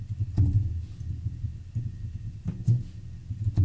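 A few scattered computer keyboard keystrokes, short dull taps with a click, over a steady low room hum.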